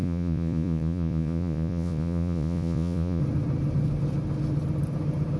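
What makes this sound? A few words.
car interior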